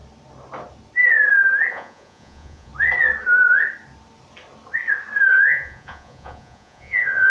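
Someone whistling the same short note over and over, about every two seconds. Each note dips in pitch and rises again.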